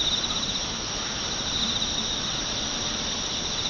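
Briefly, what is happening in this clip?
Chorus of field insects singing: steady high-pitched trills, one pulsing evenly beneath a continuous higher one.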